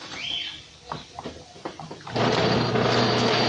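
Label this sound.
electric motor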